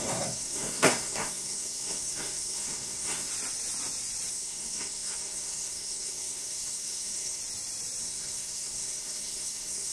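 A sheet of paper towel is pulled from a roll with a sharp snap about a second in. Faint paper crinkling follows as wet hands are dried with it, over a steady background hiss.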